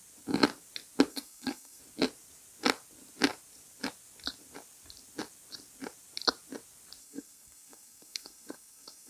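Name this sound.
chewing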